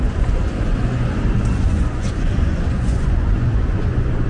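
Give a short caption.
Steady low rumble of road traffic on a busy multi-lane city street.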